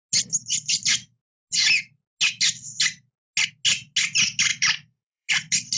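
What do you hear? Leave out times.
Rat squeaking: about two dozen short, high squeaks in quick irregular runs, with silent gaps between the runs.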